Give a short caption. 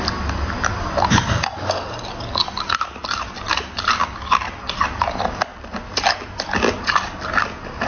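Ice cubes cracking and clicking in a green silicone honeycomb ice-cube tray as it is pressed and flexed to loosen them.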